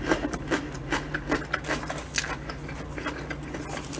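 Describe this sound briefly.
Close-up chewing of a soft sandwich: a scatter of small wet mouth clicks and squishes.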